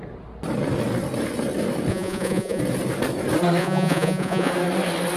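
Wheels of a hand-pulled trekking trailer rolling loudly over a tiled floor, setting in abruptly just under half a second in, with a low hum joining for a couple of seconds around the middle.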